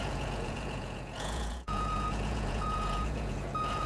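Vehicle engine running with a steady low hum; about two seconds in a reversing alarm starts, beeping three times at about one beep a second, each beep about half a second long.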